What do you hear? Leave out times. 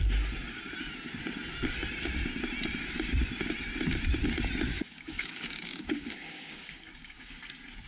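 Electric mountain bike rolling slowly over grassy ground: tyre noise with bumps, knocks and rattles from the bike.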